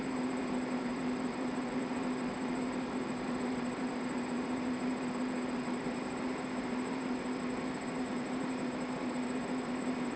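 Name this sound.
machine hum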